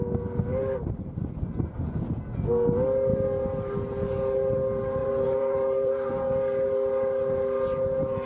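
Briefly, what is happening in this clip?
Steam locomotive USSC 148's Powell three-chime whistle blowing the grade-crossing signal, long, long, short, long, as the train comes on at speed. Each blast is a steady chord that sags slightly in pitch as it ends. During the last long blast the clatter of the passing train swells up.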